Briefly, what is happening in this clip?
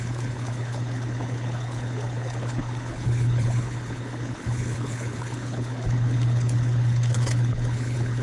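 Metal lathe running steadily with a strong low hum while machining the splined end of a truck steering column.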